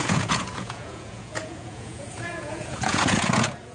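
Plastic-and-cardboard Hot Wheels blister cards rustling and clacking as a hand shuffles through them in a bin, in two bursts: one at the start and a longer one about three seconds in.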